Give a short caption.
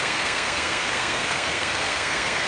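Steady rain falling on the leaves of a forest canopy, an even hiss that holds level throughout.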